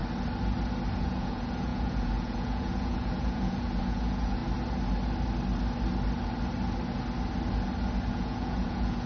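Steady low background hum with a faint hiss, unchanging throughout: room noise or an appliance running, picked up by the microphone in a pause between speech.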